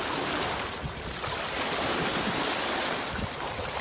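Water splashing and washing over shoreline rocks as a hooked shad thrashes at the surface in the shallows while being reeled in. The splashing swells about two and a half seconds in.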